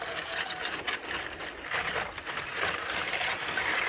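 Lumps of water-quenched wood charcoal scraping and clinking against each other as they are rummaged and pulled out by hand from a metal kiln, a busy irregular rustle of small clicks.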